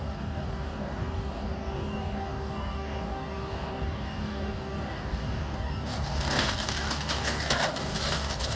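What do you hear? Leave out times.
McConnell 8085TT flail hedge cutter on a Fendt 716 Vario tractor running steadily, its flail head crackling and splintering as it shreds hedge branches.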